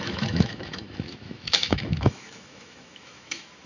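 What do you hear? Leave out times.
Sewing machine running as it stitches beaded lace onto fabric, with a few sharp clicks.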